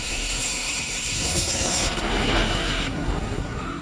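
A loud, steady rushing roar with a deep rumble underneath. The high hiss in it cuts off suddenly about three seconds in, leaving the low rumble.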